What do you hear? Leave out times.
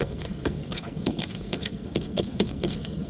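Hand tools working soil and mulch in a garden bed.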